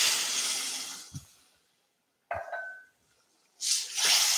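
Stock poured into a hot pot of frying rice, hissing and sizzling, then dying away after about a second and a half. Near the end the sizzle comes back as the pot is stirred with a wooden spoon.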